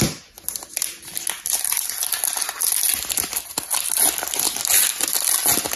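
Foil wrapper of a Pokémon Darkness Ablaze booster pack being torn open and crumpled by hand: a continuous run of sharp crinkling crackles.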